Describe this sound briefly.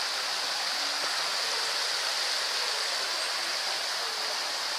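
Shallow woodland stream running over stones, a steady rushing babble of water.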